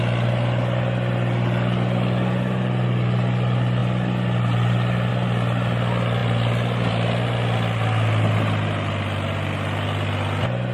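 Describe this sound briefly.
Tractor engine running steadily.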